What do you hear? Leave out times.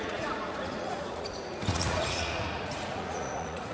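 Fencers' footwork thudding and stamping on a sports hall's wooden floor, with sharp blade clicks and voices echoing in the large hall.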